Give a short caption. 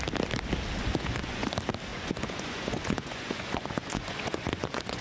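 Heavy rain falling, a dense steady patter of drops.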